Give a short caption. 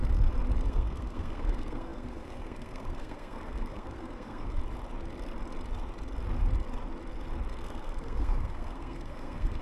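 Mountain bike being ridden along a trail: tyre and frame noise with irregular low rumbles and a few sharp clicks.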